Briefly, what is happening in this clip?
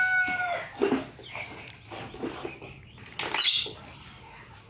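Plastic toy ride-on motorbike banging and clattering against a hard floor.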